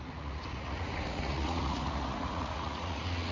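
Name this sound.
truck engine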